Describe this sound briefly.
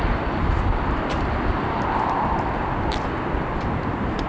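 Steady rain falling.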